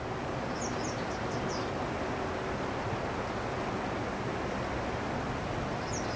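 Steady outdoor background noise, with a small bird giving a quick run of about five high chirps about a second in and again near the end.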